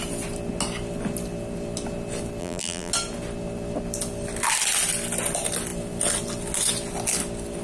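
Metal spoon clinking and scraping against a ceramic plate while eating, in sharp separate clicks, with a louder, longer crunch about four and a half seconds in.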